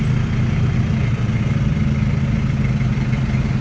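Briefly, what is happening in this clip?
Forklift engine running steadily as the mast lifts: a constant low hum with a faint, steady high whine above it.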